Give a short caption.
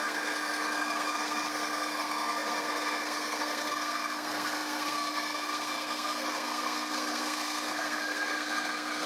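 Bandsaw running steadily as it rips a mahogany board in half lengthwise, the saw working near the limit of its depth of cut. A steady hum with one constant tone under the noise of the blade in the wood.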